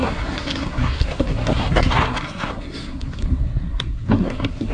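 Snared alligator thrashing in the water against the side of a boat: irregular splashing and knocks on the hull, with wind rumbling on the microphone.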